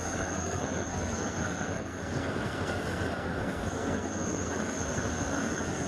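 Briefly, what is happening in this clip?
Passenger train running at speed, heard from an open coach window: steady rumble of steel wheels on the rails.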